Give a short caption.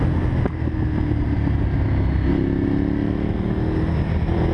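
Kawasaki Z750's inline-four motorcycle engine under way, rising in pitch as it accelerates and dropping back at gear changes several times, over a steady rush of wind on the microphone.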